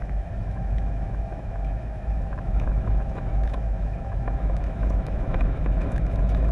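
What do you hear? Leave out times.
Underwater rumble from a camera on a trawl net being towed and hauled in: water rushing past the camera with the trawling boat's engine and propeller, plus a faint steady whine.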